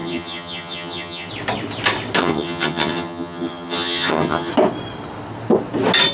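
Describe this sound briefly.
Irregular clicks, knocks and rattles of a plastic PVC fitting and tubing being handled and fitted by hand.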